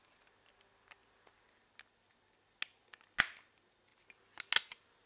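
Plastic eyeglass frames clicking and knocking as they are handled and folded: scattered sharp clicks, the loudest about three seconds in, and a quick cluster near the end.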